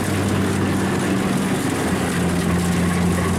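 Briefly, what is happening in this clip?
Kubota combine harvester's engine running steadily under load while cutting rice: a low engine hum under a broad, even hiss.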